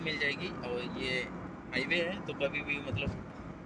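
Speech over the steady road and engine noise of a moving car, heard inside the cabin.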